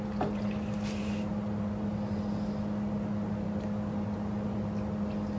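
Steady low machine hum, unchanging throughout, with a brief faint hiss about a second in.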